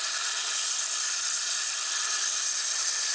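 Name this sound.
band saw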